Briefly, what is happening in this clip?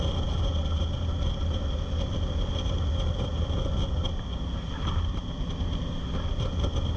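Jet boat engine running hard at speed, a loud steady drone mixed with the rush of wind and water spray.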